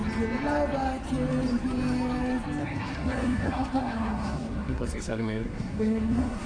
Broadway Market Atmosphere - Hackney Broadway Market, London, UK
A wander along the Broadway Market and back.